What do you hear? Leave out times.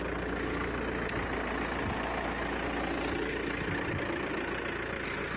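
Volkswagen Passat B5.5's 1.9 TDI four-cylinder turbodiesel being started.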